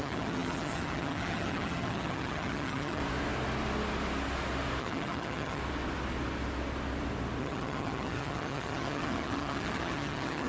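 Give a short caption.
Liebherr R 9350 mining excavator working close by: its engines run with a steady, low drone as it digs and swings a loaded bucket.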